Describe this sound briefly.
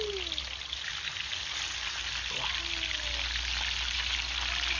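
Fish frying in hot oil in a wok.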